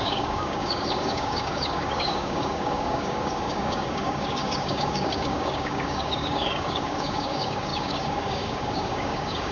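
Small songbirds chirping and twittering in short, scattered high notes, a few of them sliding downward, over a faint steady hum.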